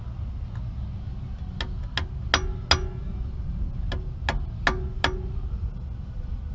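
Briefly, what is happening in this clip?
A hammer tapping a new pinion seal into the rear differential housing of a 2006 Jeep Commander, driving it in until it bottoms out.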